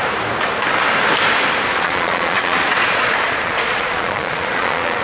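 On-ice sounds of an ice hockey game: a steady hiss of skates on the ice, with scattered sharp clicks of sticks and puck.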